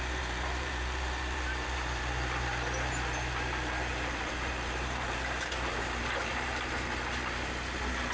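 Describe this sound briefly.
Small D20P crawler bulldozer's diesel engine running steadily with a deep hum, with a few metallic clanks from the machine as it works.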